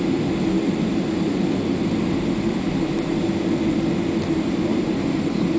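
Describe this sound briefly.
Boeing 767-300's twin jet engines heard from inside the cabin, a steady hum with a strong low drone, as the airliner rolls on the ground.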